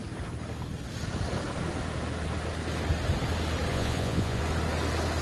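Small waves washing up onto a sandy beach: a steady surf hiss that swells about a second in as a wave breaks and runs up the sand, over a steady low rumble.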